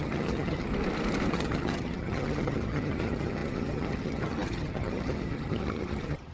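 Wind rushing over the microphone and mountain bike tyres rumbling over a rough forest trail at speed, with frequent rattles and knocks from the bike. The noise drops suddenly near the end.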